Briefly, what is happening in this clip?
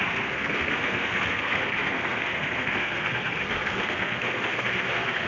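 Water from a DC solar water pump's outlet pipe gushing and splashing into a concrete tank, a loud steady rush.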